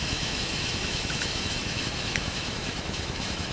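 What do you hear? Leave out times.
Low-noise firework fountain hissing steadily as it burns, the hiss slowly fading.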